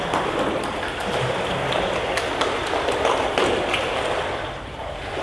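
Pool water splashing and lapping as swimmers move in the lanes, a steady wash with many small sharp splashes and taps scattered through it.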